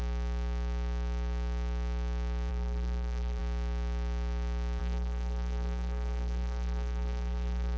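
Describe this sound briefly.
Loud, steady electrical hum, deep with a stack of higher overtones, unchanging throughout.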